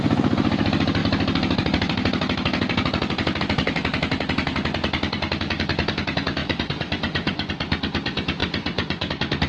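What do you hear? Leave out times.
A single-cylinder diesel engine mounted on a jeep runs hard with a fast, steady knock while it drives a saw cutting acacia logs into planks.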